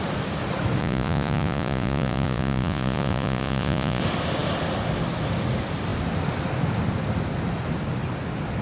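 Wind buffeting the microphone over the steady wash of river water against the shore.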